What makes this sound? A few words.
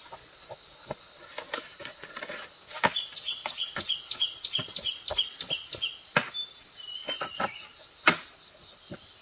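insects and birds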